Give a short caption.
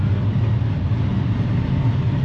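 Pickup truck engines running at low speed with a steady low rumble as the trucks creep past close by.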